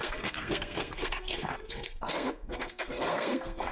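Close-miked eating of thick noodles in spicy broth: a run of short wet chewing smacks, with longer slurps about halfway through and again near the end.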